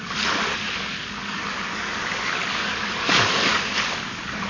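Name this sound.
waves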